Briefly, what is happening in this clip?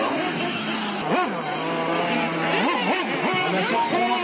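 Several 1/8-scale off-road radio-controlled buggies racing together, their motors revving up and down over one another in a constant high-pitched buzz.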